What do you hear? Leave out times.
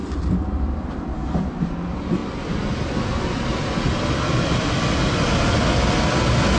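24-volt BYD battery-pack cooling fan starting up after a few light clicks.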